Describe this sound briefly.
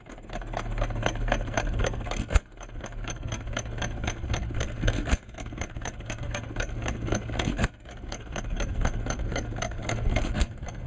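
Lauson single-cylinder hit-and-miss gas engine running and belt-driving a wooden-tub ice cream freezer. It is a fast, steady mechanical clatter over a low hum.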